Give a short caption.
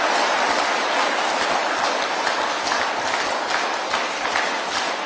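Audience applause.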